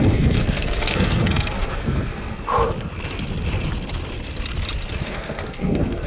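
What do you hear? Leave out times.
A 2014 Giant Glory downhill mountain bike rolling fast down a dry dirt trail: a steady rumble of tyres on the ground with many small rattles and knocks, and wind rushing over the microphone.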